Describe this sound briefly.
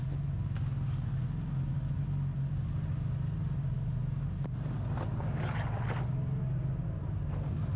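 Kawasaki Teryx side-by-side's V-twin engine running steadily as it crawls over a rocky trail, with scattered clattering from the machine jolting over rocks.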